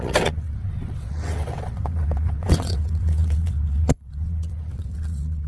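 A rubber balloon pops sharply about four seconds in. Before it come crinkling and crackling handling noises and a few sharp clicks, all over a steady low rumble.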